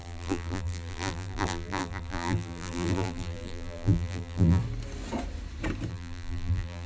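Handling noise from the distilled-water bottle and its plastic cap on a wooden workbench: scattered light clicks and taps, with a sharper knock about three and a half seconds in, over a low steady hum.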